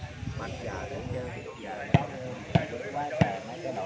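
A volleyball bounced on the hard-packed dirt court three times, about two-thirds of a second apart, over the chatter of people around the court.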